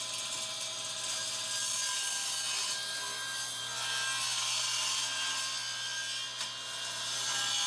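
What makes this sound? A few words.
circular saw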